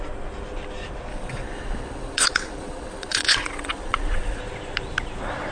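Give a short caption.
Aluminium beer can being handled and cracked open: scattered small clicks.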